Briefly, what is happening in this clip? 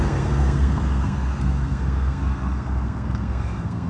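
A motor vehicle on the road.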